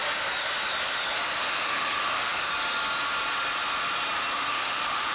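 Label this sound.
circular saw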